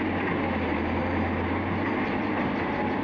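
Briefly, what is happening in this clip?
Heavy diesel engines running steadily: a diesel locomotive idling at the head of a spoil train and a Volvo tracked excavator working alongside.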